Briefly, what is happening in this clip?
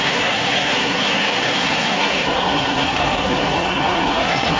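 Portable band sawmill running, its gasoline engine droning steadily as the band blade cuts through a timber beam.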